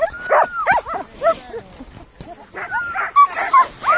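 Sled dogs barking, yipping and whining in short, overlapping calls, with one longer whine near the end.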